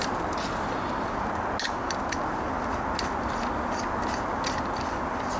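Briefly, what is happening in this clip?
Scattered small clicks and handling noises from a Thermacell mosquito repeller being set up and switched on, over a steady background hiss.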